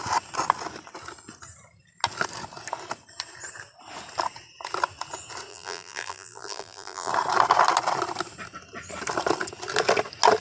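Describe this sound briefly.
Plastic toy excavator and toy trucks handled in wet mud: scattered clicks and knocks of plastic, with a few longer bursts of scraping.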